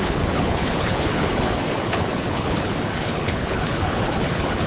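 Steady rain falling, an even hiss with a couple of faint ticks in the middle.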